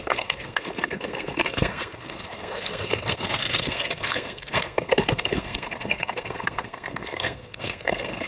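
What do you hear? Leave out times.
Screws being backed out by hand from a carbon-fibre side skirt, heard close up: irregular small clicks and taps of the tool, screws and panel.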